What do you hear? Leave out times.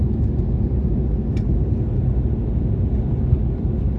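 Steady low rumble of engine and airflow noise inside the cabin of an Airbus A320neo on its approach to land, with a few faint clicks.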